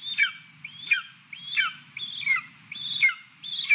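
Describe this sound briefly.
Golden eagle chick, about six weeks old, begging.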